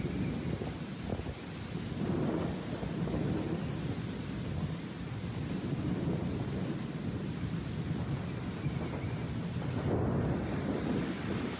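Heavy rainstorm with strong wind: a dense, continuous rush of rain and wind noise, heaviest in the deep range, surging louder about two seconds in and again near the end.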